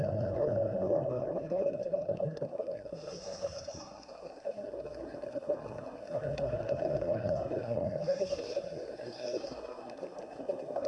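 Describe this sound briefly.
Underwater ambience of a scuba dive.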